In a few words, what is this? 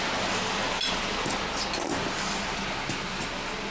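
squeeze bottle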